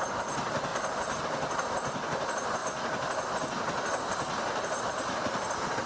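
Stainless-steel passenger coaches of a KAI train passing close by on the track, a steady noise of wheels running on the rails.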